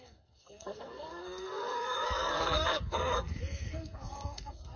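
Chickens clucking and calling, with one long call that rises and falls starting about a second in, then shorter calls. A low rumble comes in a little over two seconds in.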